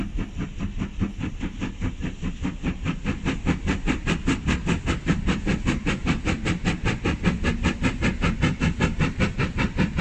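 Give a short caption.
Steam locomotive hauling a passenger train, its exhaust chuffing in a rapid, even beat with a steady hiss.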